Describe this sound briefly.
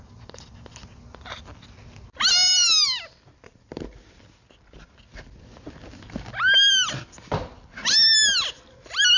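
Newborn kitten crying loudly for milk, a high cry that rises and falls in pitch.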